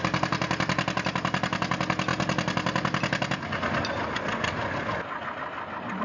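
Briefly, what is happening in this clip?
Antique John Deere tractor engine working steadily under load, pulling a weight transfer sled.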